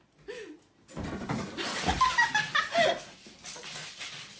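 A person laughing loudly for about two seconds, starting a little under one and a half seconds in and then dying down.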